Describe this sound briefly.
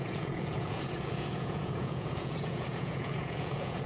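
A loud, steady low rumble of running machinery.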